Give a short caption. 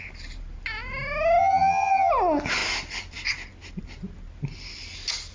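Shiba Inu puppy giving a squeaky, whining yawn.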